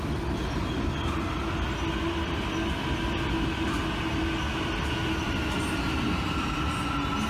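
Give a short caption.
Istanbul Metro M2 train running into the platform and slowing, its rumble carrying a steady motor whine.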